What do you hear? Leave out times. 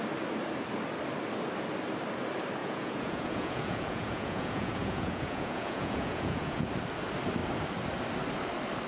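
Rushing mountain river water of the Kurobe River, a steady, even rush.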